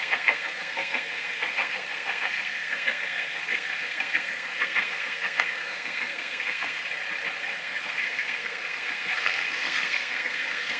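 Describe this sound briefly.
Steam-hauled passenger train pulling away.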